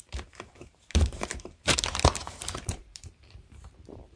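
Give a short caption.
Plastic bag crinkling and paper sheets rustling as a stuck invoice and advertisement are tugged out of the bag.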